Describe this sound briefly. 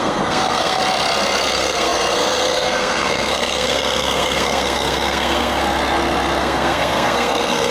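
A spindle-mounted cutter bit machining mahogany wood, a steady loud cutting noise of the bit chewing through the wood with the motor running. Its tone shifts a few times as the cut moves along the piece.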